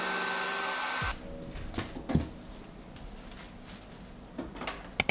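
Hand-held hair dryer blowing, then switched off suddenly about half a second in. After it stops, a few light clicks and knocks are heard.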